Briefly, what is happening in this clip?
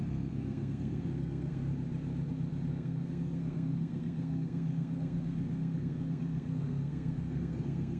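Kawasaki Z900's inline-four idling through an Arrow GP slip-on exhaust.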